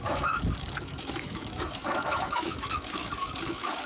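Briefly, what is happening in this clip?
Motorized bicycle rolling along, its chain and loose parts rattling with irregular clicks and knocks.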